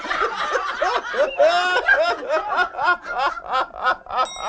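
A man laughing hard in a long rapid run of ha-ha's, about three laughs a second.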